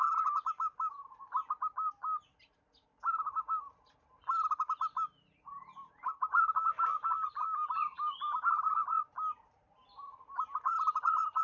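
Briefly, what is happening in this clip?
Zebra doves (perkutut) cooing: long runs of rapid staccato notes, phrase after phrase with short pauses between them. Faint high chirps sound over the cooing.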